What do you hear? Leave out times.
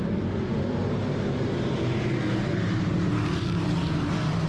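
A field of sportsman-class dirt-track modified race cars running around the oval together, their engines a loud, steady drone.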